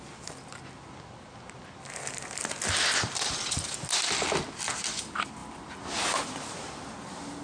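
Thin plastic bag crinkling and rustling in irregular bursts as a cat shifts about in it. It starts about two seconds in, with a last burst about six seconds in.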